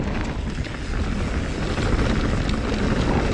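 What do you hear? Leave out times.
Wind buffeting the microphone and a mountain bike's knobby tyres rolling over loose dirt and gravel at speed, with the rattle of the bike picked up through the handlebar-mounted camera. It is a steady, heavy rumble that eases briefly a couple of times.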